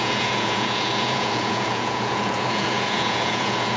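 Steady drone of workshop machinery at a plating tank: a low hum with a thin, unchanging high-pitched tone over it.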